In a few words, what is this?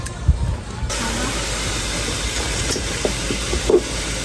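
running water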